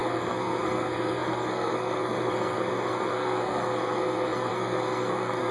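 Steady background hiss with a faint, constant two-tone hum; no distinct events.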